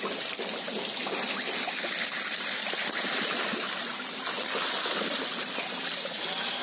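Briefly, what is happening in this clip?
Steady trickle of running water into a pond.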